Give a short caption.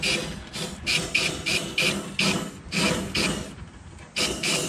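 Aerosol can of rust-proofing oil spraying through a long plastic extension hose inside a truck's hollow rocker panel, while the hose is worked back out through the access hole.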